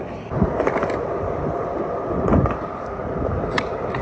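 Skateboard wheels rolling over smooth concrete with a steady rumble and a few light knocks from the board. Near the end comes a single sharp crack: the tail popping off the ground for a switch pop shove-it.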